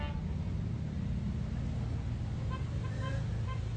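Vintage cars and golf carts driving slowly past, their engines a steady low rumble, with a few faint brief pitched calls over it.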